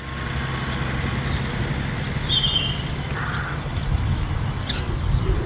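Birds chirping a few times over a steady low rumble.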